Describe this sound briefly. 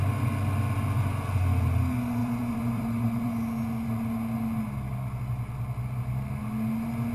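Off-road vehicle engine running under way on sand, its note climbing, holding and dropping again several times as the throttle varies, over a steady rush of wind and tyres.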